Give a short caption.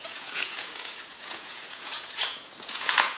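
Latex modelling balloons rubbing against each other and against hands as they are twisted together: a run of irregular scratchy rubbing sounds.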